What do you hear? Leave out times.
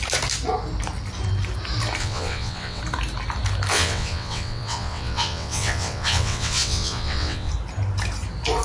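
A golden retriever eating at a bowl: scattered small clicks, crunches and wet mouth sounds at irregular moments, over a low steady hum.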